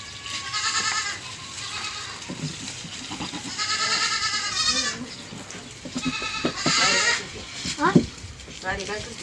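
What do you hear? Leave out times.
Goats bleating, about a dozen wavering, quavering calls one after another, some in quick pairs.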